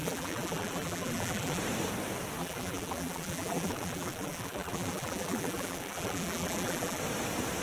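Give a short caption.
Steady rushing of strong wind across the microphone, mixed with choppy lake water.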